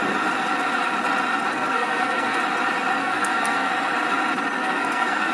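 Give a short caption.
A motor running steadily: an even drone with several steady tones that does not change.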